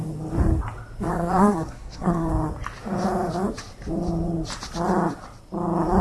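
Small dog making a run of about seven short, pitched moaning vocalizations, roughly one a second, the grumbling 'talking' of a dog that is fussing about something.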